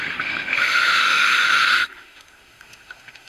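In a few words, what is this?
scuba bubbles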